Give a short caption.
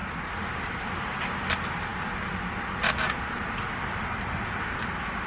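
Steady low hum inside a parked car, with a few faint clicks and crinkles from takeout food and containers being handled while eating.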